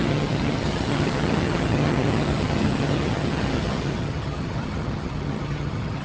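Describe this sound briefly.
Ocean surf washing onto a beach, a steady rush of waves.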